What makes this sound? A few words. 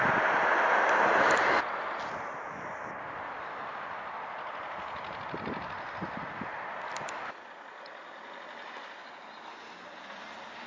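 road traffic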